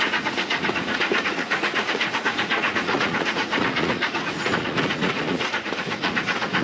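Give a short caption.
BR Standard Class 4 2-6-0 steam locomotive working hard, heard from a coach behind it: fast, even exhaust beats over the rumble of the carriage wheels on the rails.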